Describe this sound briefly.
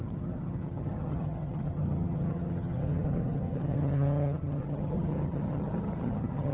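Porsche 997 Carrera S's flat-six engine heard from inside the cabin at speed, under heavy wind and tyre noise. The engine note climbs slowly through a long pull.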